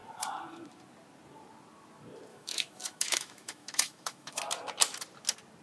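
Product packaging being opened by hand: irregular sharp clicks and taps with short plastic rustles, busiest in the second half.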